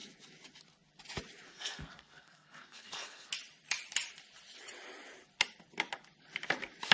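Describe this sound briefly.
Oil filter housing cap being threaded back on by hand, with light scraping and scattered clicks.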